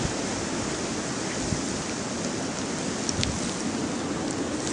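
Steady hiss of blizzard wind and blowing snow, with a couple of faint ticks in the middle.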